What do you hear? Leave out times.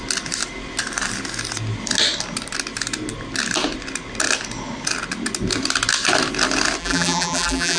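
Plastic 3x3 Rubik's Cube being turned by hand while it is solved: runs of quick clicks and clacks as the layers snap round, with a couple of quieter pauses between them.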